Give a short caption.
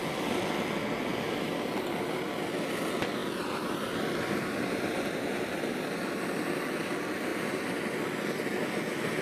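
Handheld butane blowtorch burning steadily with a loud, even flame noise.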